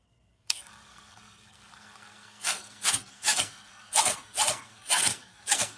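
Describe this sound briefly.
The BetaFPV Pavo 25 V2's brushless motors with ducted props hum at armed idle on the bench.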